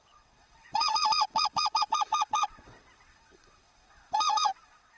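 Hand-blown Canada goose call. It gives a fast string of about ten short, sharply breaking honks and clucks over nearly two seconds, then single honks twice near the end. The calling is meant to turn back geese that have just flown off.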